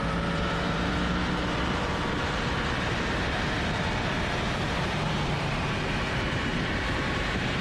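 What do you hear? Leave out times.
Yamaha FZ-10 crossplane inline-four engine running at a steady cruise over a constant rush of wind noise. Its pitch drifts gently up and down as the throttle changes, with no sharp revs.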